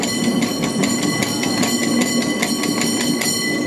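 San Francisco cable car in motion, heard on board: a steady low rumble and a constant high hum, with irregular clicks and rattles from the car running on the track.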